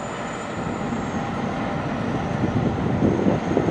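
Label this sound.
machinery engine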